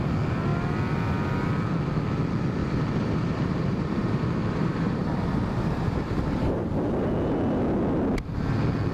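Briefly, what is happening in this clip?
Honda CBR600RR inline-four engine pulling at highway speed, heard from on the bike over heavy wind rush. Its pitch rises and falls with the throttle.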